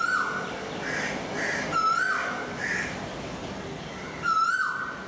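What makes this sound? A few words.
koel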